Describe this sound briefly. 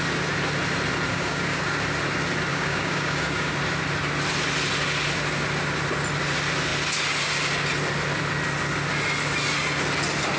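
Wheel loader's diesel engine running steadily, a constant low hum under a continuous hiss, with a few brief higher-pitched scrapes or whines.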